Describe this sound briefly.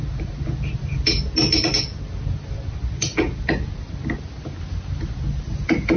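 Small metal parts of an outboard carburetor fuel pump clicking and clinking against each other and the workbench as the pump is reassembled: scattered light clicks.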